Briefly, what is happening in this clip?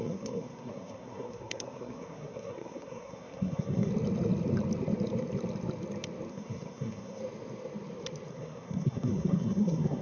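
Scuba diver's exhaled breath bubbling out of the regulator, heard through an underwater camera housing as a low rushing gurgle.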